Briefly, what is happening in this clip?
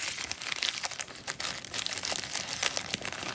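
Tissue paper and crinkly gold foil wrapping paper rustling and crinkling as a small wrapped gift is unwrapped by hand.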